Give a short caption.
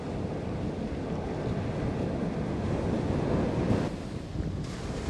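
Ocean surf breaking and washing up a beach, with wind buffeting the microphone. The steady rush jumps in level abruptly a few times.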